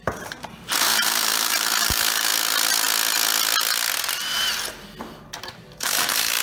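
Milwaukee cordless power tool running in two bursts on the engine's bolts: a long run of about three and a half seconds, then a short one of well under a second near the end, as a cylinder head comes off to check for a burnt valve.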